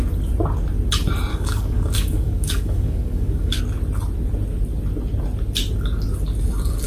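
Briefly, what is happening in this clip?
Close-up chewing and mouth sounds of a person eating rice and saucy sautéed eggplant by hand: wet smacks and small clicks at irregular intervals, over a steady low hum.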